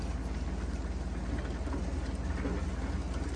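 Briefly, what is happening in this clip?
Jaw crusher running with a steady low drone, with irregular cracks and knocks of rock being broken between its jaws.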